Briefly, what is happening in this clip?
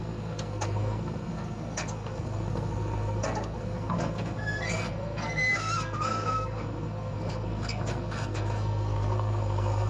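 Tractor diesel engine running steadily.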